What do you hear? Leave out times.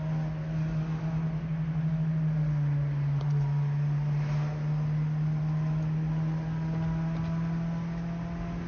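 Honda Civic engine heard from inside the cabin under hard acceleration: the revs climb steadily for long stretches.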